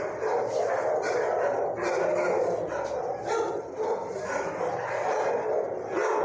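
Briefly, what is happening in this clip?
Dogs in shelter kennels barking, the barks overlapping with hardly a pause.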